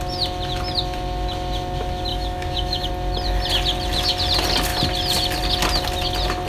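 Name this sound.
chicks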